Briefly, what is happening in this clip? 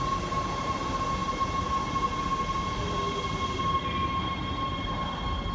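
LA Metro Rail subway train arriving at an underground platform and braking to a stop.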